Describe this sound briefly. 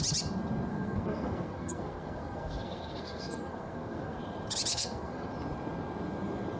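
Small garden songbirds chirping: scattered short, high calls throughout.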